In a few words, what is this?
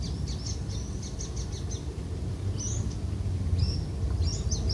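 songbirds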